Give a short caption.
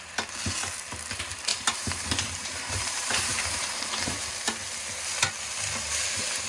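Chicken pieces and sliced onions sizzling in a Saladmaster stainless steel pot while a metal spoon stirs and scrapes them.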